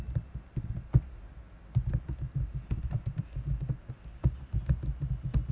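Typing on a computer keyboard: a run of quick keystrokes with a short lull early on, then steady typing again.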